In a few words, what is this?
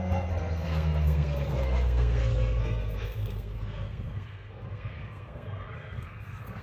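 propeller aircraft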